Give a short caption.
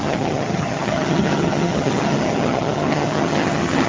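Racing stand-up jet ski engines running at speed across open water, with wind buffeting the microphone.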